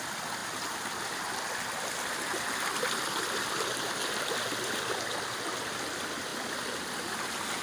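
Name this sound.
stream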